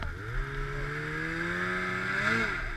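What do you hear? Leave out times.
Snowmobile engine revving up.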